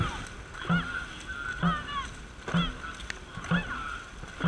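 Short rhythmic shouts from a racing dragon boat crew, called in time with the paddle strokes, six of them at about one a second. Each shout comes with a brief low thud.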